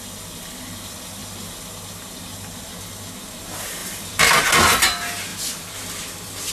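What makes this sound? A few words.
pizza peel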